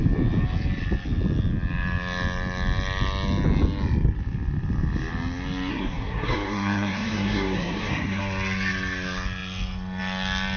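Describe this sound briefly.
Extreme Flight Slick 580 104-inch RC aerobatic plane flying overhead, its engine and propeller note rising and falling in pitch with throttle changes and passes.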